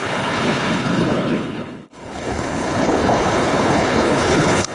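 Small waves washing onto a beach, with wind on the microphone. The sound drops out for a moment about one and a half seconds in, and a short, loud hissing burst comes near the end.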